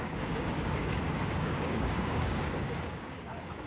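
Fountain jets splashing into a shallow pool: a steady hiss of falling water that drops lower about three seconds in.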